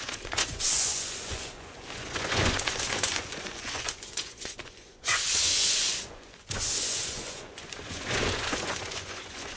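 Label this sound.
gym chalk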